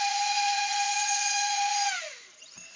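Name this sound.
CNC router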